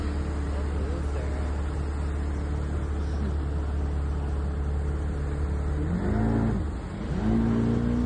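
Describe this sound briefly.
Boat outboard motor running under way.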